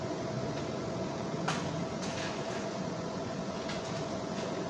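A steady background hum with a faint, even tone, and a few light clicks and rustles of coiled insulated electrical wire being handled, about one and a half seconds in.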